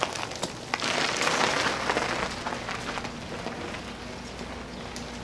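Homemade cargo bike setting off over dirt and gravel: a crunching hiss from the tyres with scattered clicks, loudest a second or two in as it rolls past, then fading as it moves away.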